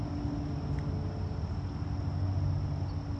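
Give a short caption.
Crickets trilling in one steady, unbroken high-pitched note, over a low droning hum.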